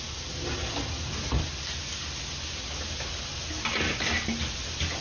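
Kitchen utensils and cookware being handled: one dull thump about a second in, then a quick cluster of clicks and knocks near the end, over a steady faint hiss.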